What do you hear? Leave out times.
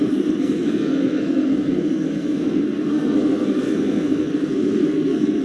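Ice hockey rink ambience.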